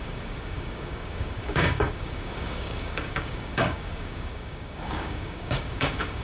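Handling knocks on a workbench as a board and a steel rule are set down and moved: one sharp knock about one and a half seconds in, a smaller click about three and a half seconds in, then a scatter of light taps and clicks.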